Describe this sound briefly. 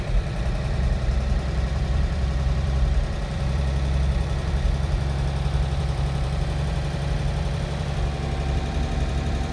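Chevrolet 235 cubic-inch straight-six engine idling steadily just after start-up, heard from inside the truck's cab.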